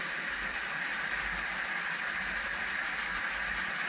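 A steady, even hiss with a low rumble beneath it, unchanging throughout.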